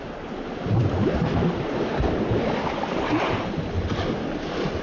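Sea waves washing on the shore with wind noise on the microphone, and a few soft knocks about one and two seconds in.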